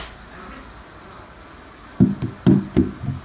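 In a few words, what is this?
power drill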